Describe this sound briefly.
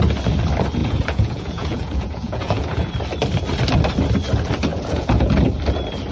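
Goat kids' hooves knocking and thumping on wooden boxes and boards as the herd jumps on and off them. The knocks come irregularly, with a few faint high chirps above them.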